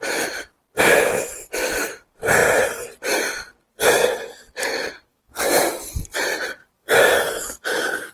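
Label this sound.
breathing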